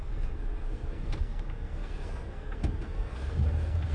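Cargo van engine and road rumble heard from inside the cab as the van pulls away, with a few light clicks and knocks. The engine note rises about three and a half seconds in as it speeds up.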